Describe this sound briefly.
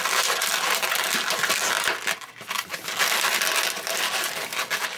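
Inflated 160 latex modelling balloon being twisted into bubbles and locked together in gloved hands: continuous rubbing, creaking and crackling of the stretched rubber.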